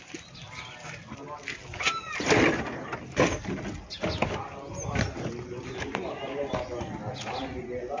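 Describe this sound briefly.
People's voices talking at a distance.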